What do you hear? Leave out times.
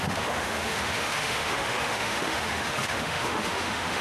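Water sloshing and slapping in the wake of a fast boat that has just passed, with wind noise on the microphone.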